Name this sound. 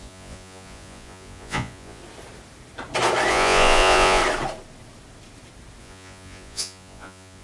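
sewing machine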